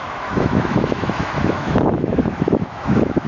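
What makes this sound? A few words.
wind noise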